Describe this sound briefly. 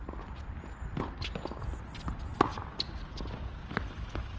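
Tennis rally on a hard court.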